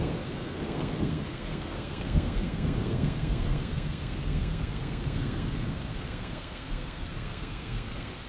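Steady rain with a low rumble of thunder, easing slightly toward the end.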